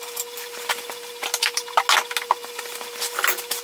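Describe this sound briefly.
Hand tools clicking and scraping on a steel part clamped in a bench vise: a quiet stretch.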